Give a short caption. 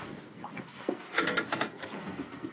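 A small red emperor splashing at the surface as it is reeled up beside the boat and lifted out of the water.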